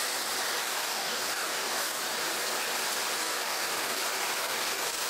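A large mass of burning matchsticks: a steady, even hiss of flame.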